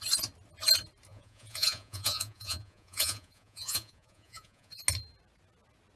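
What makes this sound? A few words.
clink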